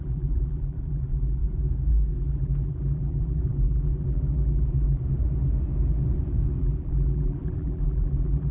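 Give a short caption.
Steady low road rumble inside a moving car's cabin.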